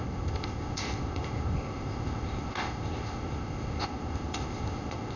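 Scattered sharp metallic clicks from a farrier's hand tools against the nails and shoe of a horse's hoof, with one louder click nearly three seconds in.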